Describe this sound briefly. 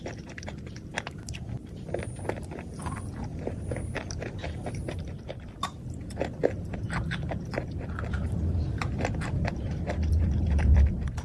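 Close-up mouth sounds of someone biting and chewing a soft, crumbly white chalk-like substance: continuous wet chewing with many small crunches and clicks.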